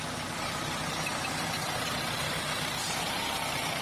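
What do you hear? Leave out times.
Diesel engine of a mobile hydra crane running steadily.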